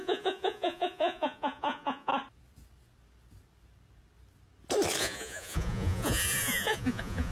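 A person laughing in a quick run of about a dozen short rhythmic bursts. After a pause come rustling noise and a sharp knock near the end.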